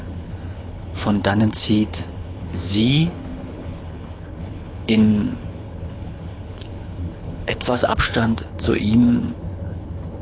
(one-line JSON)
{"title": "Pirna ZOB / Bahnhof, Pirna, Deutschland - Bahnimpressionen", "date": "2012-11-17 19:57:00", "description": "i started my own little 2nd Law World Tour from MUSE. chapter one VIENNA 19NOV 2012: On the train from berlin to vienna. at the end of germany...(pcm recorder olympus ls5)", "latitude": "50.96", "longitude": "13.93", "altitude": "118", "timezone": "Europe/Berlin"}